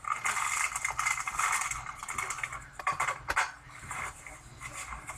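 Typing on a keyboard: a quick run of key clicks for about two seconds, then two louder clicks about half a second apart.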